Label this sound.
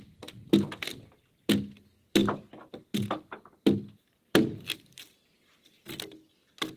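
axe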